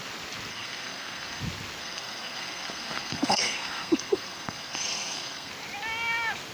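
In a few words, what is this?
cat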